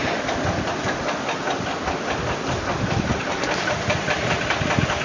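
Water boiling in a steamer pot, a steady bubbling hiss full of rapid small pops, cutting off abruptly near the end.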